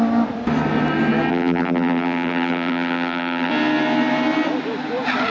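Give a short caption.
Honda hatchback race car in the 1601–2000 cc touring class, its engine revving hard up through the gears: the pitch climbs steadily, drops at each shift and climbs again. Several passes follow one another with abrupt cuts between them.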